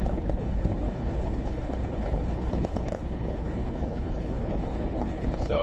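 Steady low engine and road noise inside the cab of a moving semi truck.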